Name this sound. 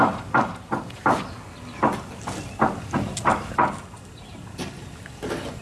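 mortar hoe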